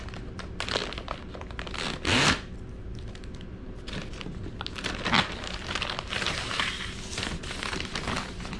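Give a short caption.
Paper packaging being handled and torn open on a wooden table: crinkling, tearing and scattered knocks from a padded paper mailer and the cardboard comic mailer inside it.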